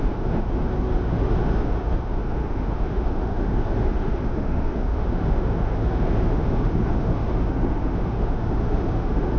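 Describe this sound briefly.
Motorcycle cruising at a steady speed on an open road: engine running evenly under a loud, steady rush of wind on a helmet-mounted microphone.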